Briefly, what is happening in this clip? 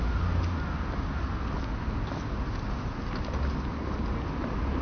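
Steady low outdoor rumble of background noise.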